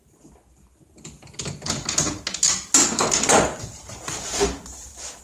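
Rapid clicking and clattering of a screwdriver against hard plastic dashboard trim as it is handled and withdrawn. It starts about a second in, is loudest around the middle, and thins to a few scattered knocks near the end.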